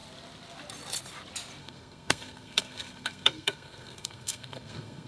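A series of sharp knocks, about eight of them, coming at uneven intervals over three or four seconds.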